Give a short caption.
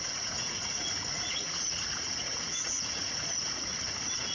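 Outdoor morning chorus.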